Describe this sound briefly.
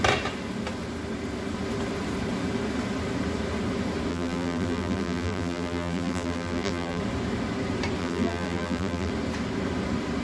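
Stir-fry cooking in a nonstick wok on an induction hob: a steady hum and hiss from the hob and the food in the pan.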